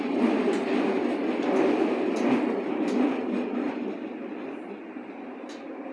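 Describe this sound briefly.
Berlin U-Bahn small-profile train (class HK) heard from inside the carriage while running, with wheel-and-rail rumble and clicks over the rail joints.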